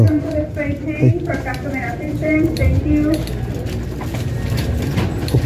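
Indistinct voices in a store, with a wire shopping cart rattling as it rolls and light clicks.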